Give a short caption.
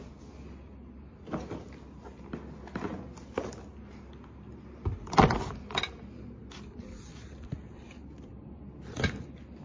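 Cardboard boxes being handled and set down on a table: irregular thunks and knocks, with short scraping and rustling of cardboard between them.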